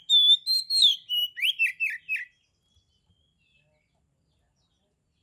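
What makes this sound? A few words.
magpie-robin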